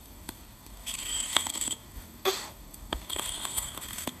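Sidewalk chalk scraping across concrete paving in two strokes, each about a second long, with a short noise between them.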